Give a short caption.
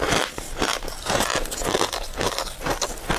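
Close-miked crunching and chewing of compressed shaved ice dipped in passion fruit juice, with dense crackling bites throughout.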